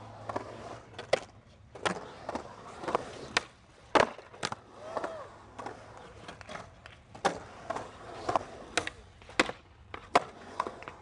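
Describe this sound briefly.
Skateboard wheels rolling on concrete in a skatepark bowl, broken by many sharp, irregular clacks of the board and wheels hitting the concrete.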